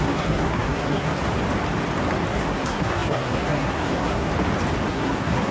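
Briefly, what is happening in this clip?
Steady rain falling, with scattered individual drop ticks.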